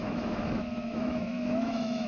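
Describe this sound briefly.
Six-cell (6S) five-inch FPV quadcopter's motors and propellers whining steadily in flight.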